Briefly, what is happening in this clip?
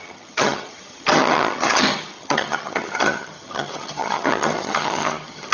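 Plastic trim-panel retaining pins snapping out of a Toyota 4Runner's front door as the panel is pried away from the door. A series of sharp snaps and knocks.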